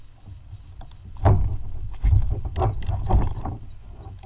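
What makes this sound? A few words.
kayak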